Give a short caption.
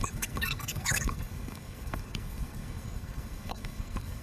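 Hiker's footsteps on a sandy dirt and granite trail, an irregular run of small scuffs and ticks over a low wind rumble on the microphone.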